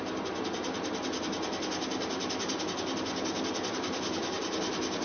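A thin scrap of salvaged mahogany veneer being rubbed by hand on a sheet of sandpaper in rapid, even back-and-forth strokes, feathering its edge to a taper for a patch. The scratching stops near the end.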